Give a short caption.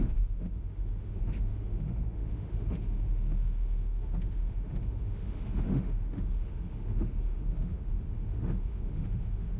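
A Ford EcoSport driving on a wet road, a steady low rumble of engine and tyres, with scattered short sharp ticks and knocks.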